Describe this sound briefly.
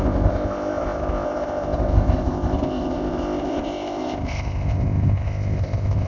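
A car engine accelerating hard.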